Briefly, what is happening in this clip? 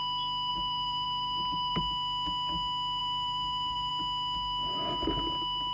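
Steady, unbroken audio test tone used for setting a CB transmitter's FM deviation.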